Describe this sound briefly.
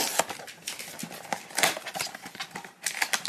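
Hands opening a small cardboard blind box and crinkling the foil bag taken out of it.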